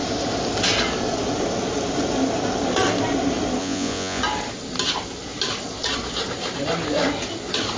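Duck offal and green beans stir-frying in a hot pan: a steady sizzle broken by irregular scrapes and clinks of the stirring against the pan, which come more often in the second half.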